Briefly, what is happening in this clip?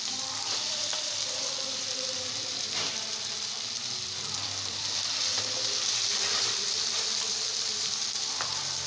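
Chopped onions and tomatoes sizzling in oil in a non-stick frying pan while mashed potato is stirred in with a flat spatula, which scrapes the pan with light clicks.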